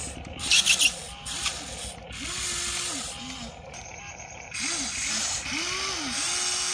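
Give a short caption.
Electric motors of a Huina radio-controlled excavator whining, the pitch rising and falling with each swing of the boom, arm and bucket. A few short loud rushes of soil pouring from the bucket.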